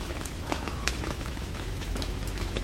Soundscapes > Urban
Subject : Recording the morning church bells in Gergueil from under a big chestnut tree. Date YMD : 2025 September 01 Around 06h58 Location : Gergueil 21410 Bourgogne-Franche-Comté Côte-d'Or France. Sennheiser MKE600 with stock windcover. P48, no filter. Weather : Slight rain. Processing : Trimmed and normalised in Audacity. Notes : You can hear a bus park near the town hall and leave its engine on. It had more patience than I did. (I was standing in an akward position holding the H2n.)